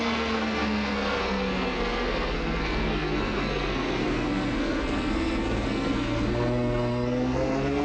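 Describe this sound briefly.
Nissan R34 Skyline GTT's turbocharged RB25DET straight-six, fitted with a screamer pipe, running on a chassis dyno: revs fall away.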